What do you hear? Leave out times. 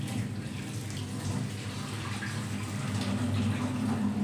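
Tap water running and splashing into a stainless steel sink, next to a steel pot of boiled rice that is being drained.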